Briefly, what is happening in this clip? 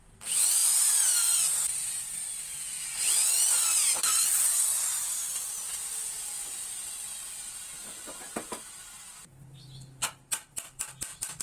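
Woodworking power tool run in two short loud bursts with a wavering whine.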